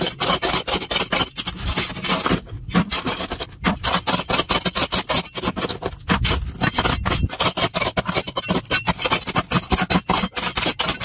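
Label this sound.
digging gravel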